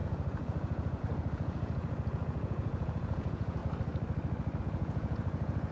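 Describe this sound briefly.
A small engine running steadily with a constant low drone that does not change.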